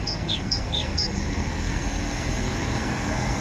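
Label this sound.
songbird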